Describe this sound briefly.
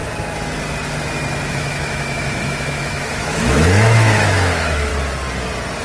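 2009 Nissan Tiida's four-cylinder petrol engine idling steadily under an open bonnet.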